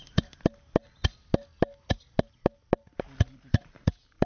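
Wooden pestle pounding fennel seeds in a mortar, a steady run of dull knocks about three to four a second, crushing the seeds coarsely.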